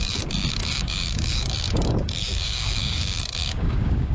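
Okuma SLX trolling reel clicking and whirring as a hooked king mackerel is played, a dense ratcheting rasp that stops briefly several times, over a low rumble. A brief louder knock about two seconds in.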